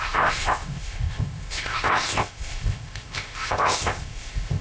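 Pages of a thick hardcover art book being turned by hand: a few short paper swishes, roughly one every second or two.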